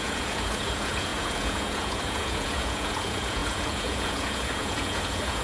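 Steady, even background noise with a faint steady hum and no distinct events.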